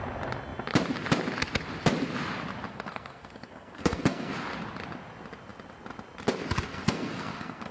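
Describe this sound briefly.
Aerial fireworks display.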